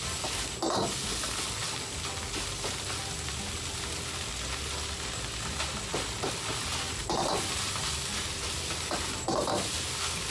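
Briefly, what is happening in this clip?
Fried rice being stir-fried in a wok with a steel ladle.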